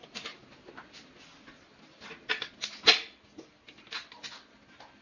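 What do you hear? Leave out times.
Scattered light clicks and taps of small parts being handled during assembly of an electric unicycle, irregular and quiet.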